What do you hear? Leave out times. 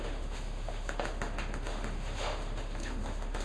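Cavalier King Charles spaniel puppies scampering about on a hardwood floor, their claws clicking and pattering irregularly.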